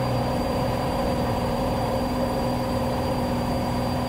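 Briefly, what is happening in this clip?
Light single-engine propeller airplane's piston engine going to takeoff power.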